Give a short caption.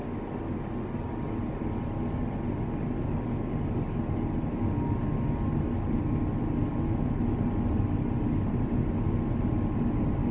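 Steady engine drone and rush of water and air from a ship under way, with a constant low hum.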